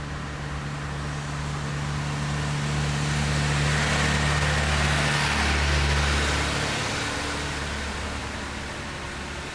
Cl., Medellín, El Poblado, Medellín, Antioquia, Colombia - Entre dos unidades
Se aprecian los sonidos de los vehículos que suben y bajan la loma
además de los pasos de algunas personas y algunas voces.
1 September 2022, 05:56